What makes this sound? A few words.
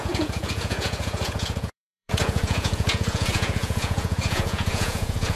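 engine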